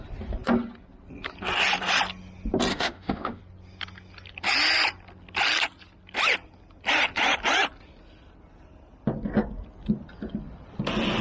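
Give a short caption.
A scatter of clicks and knocks from handling the drill and its chuck.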